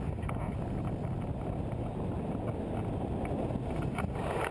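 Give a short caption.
Wind buffeting the microphone of an action camera held out on a pole during a tandem paraglider flight: a steady, loud rush of wind noise.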